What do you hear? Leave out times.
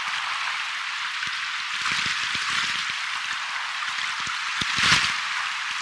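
Soft ocean waves washing in.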